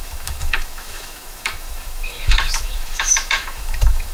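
Clicks and small rattles of parts being fitted by hand onto a Printrbot 3D printer's carriage, with a cluster of clicks past the middle and low bumps against the frame.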